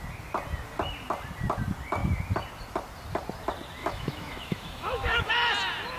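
A steady run of sharp ticks, about two and a half a second, and near the end a loud shout from the cricketers as the batsmen set off running between the wickets.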